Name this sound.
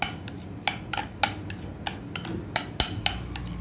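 utensil clinking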